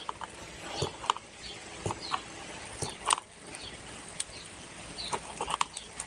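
Knife cutting a pickle into wedges over a plastic container lid: irregular light clicks and taps of the blade and plastic.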